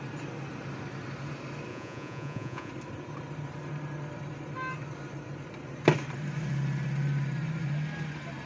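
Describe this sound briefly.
Inside a moving car, recorded on a phone: a steady mix of engine and road noise.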